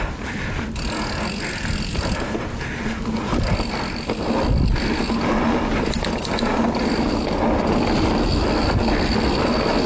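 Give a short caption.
Santa Cruz Hightower full-suspension mountain bike ridden down a dirt singletrack: tyres rolling and skidding over dirt and roots with wind on the mic, and several sharp thumps and rattles as the bike hits bumps.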